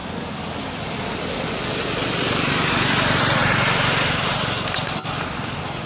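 A vehicle passing on the road, its noise building gradually to a peak about three seconds in and then fading, with two sharp clicks shortly before the end.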